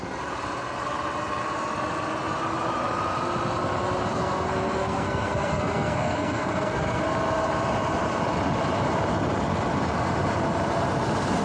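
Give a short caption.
Sur-Ron X electric dirt bike's motor and drive whining.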